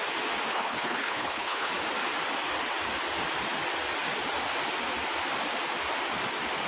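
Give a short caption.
Man-made rock waterfall, several falls pouring into a pond: a steady rush of falling and splashing water.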